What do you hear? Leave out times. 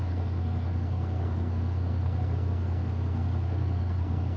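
Kenmore 80 Series direct-drive top-loading washing machine in its final spin after the rinse, the tub spinning at speed with a steady low motor hum.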